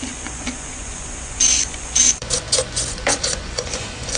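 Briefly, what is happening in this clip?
A couple of knocks of a tool against engine parts.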